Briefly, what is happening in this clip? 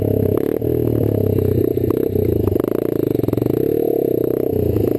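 Rieju Marathon 125 AC's air-cooled single-cylinder four-stroke engine running through an open exhaust as the bike is ridden. Its pitch climbs and falls again and again as it accelerates and eases off.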